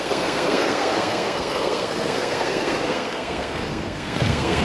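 Steady wash of sea surf on a pebble shore, an even hiss with no distinct strokes.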